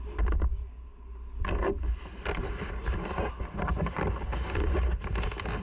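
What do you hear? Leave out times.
Handling noise from an action camera being picked up and turned: irregular knocks and rubbing on the microphone over a steady low rumble.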